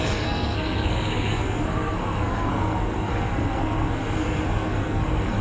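Steady outdoor city ambience: a distant traffic rumble and hum, with a faint whine sliding slowly down in pitch through the middle.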